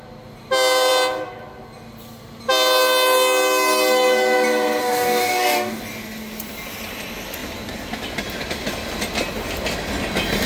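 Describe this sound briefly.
Diesel locomotive air horn of Escanaba & Lake Superior ELS 502 sounding the grade-crossing signal, long, long, short, long, several tones at once, over the engine's rumble. After the last blast the train's rumble and wheel noise grow steadily louder as it reaches the crossing.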